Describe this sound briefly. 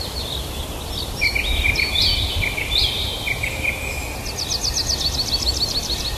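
Choppy lake water lapping and splashing, with a few faint bird calls.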